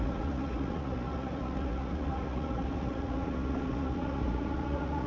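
Electric bike's motor whining at a steady pitch while riding, over a low rumbling noise of wind and tyres.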